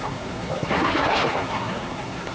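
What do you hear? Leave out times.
Kayak paddle strokes dipping and splashing in a shallow creek: faint, irregular swishes that grow louder later on.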